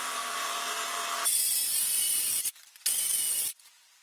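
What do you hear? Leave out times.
Scattered knocks, clicks and scrapes of a tape measure and pencil being worked on a wooden bench top.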